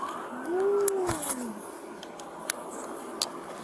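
A police siren wailing, its pitch sliding up and then down in the first two seconds, with a few light clicks throughout.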